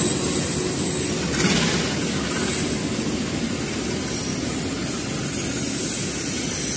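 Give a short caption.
Diesel locomotive hauling a freight train of green cargo wagons passing close by.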